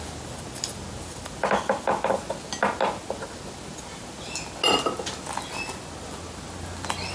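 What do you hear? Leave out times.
Pot, chopsticks and bowl knocking and clinking lightly while cooked instant noodles are stirred and poured from a speckled pot into a bowl.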